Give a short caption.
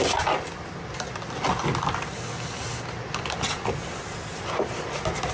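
Plastic die-cutting mat and cardstock being handled on a table: rustling and flexing.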